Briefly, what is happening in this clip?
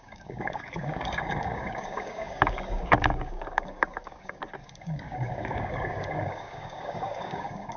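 Scuba diver's regulator breathing heard underwater: surges of bubbling exhaust bubbles alternating with quieter hissing stretches, in a slow, uneven cycle.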